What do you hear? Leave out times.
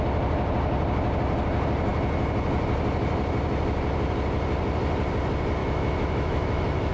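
Large marine diesel engines in a ferry's engine room running steadily at constant speed: a loud, even drone with a rapid, regular pulse of firing strokes.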